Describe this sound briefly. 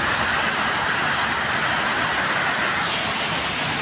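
Artificial waterfall with several cascades pouring over stone walls into a pool: a steady rush of falling water.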